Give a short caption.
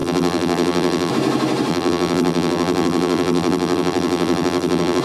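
Auxiliary machinery of a class 451 electric multiple unit running steadily in the cab, a constant hum with a fixed pitch.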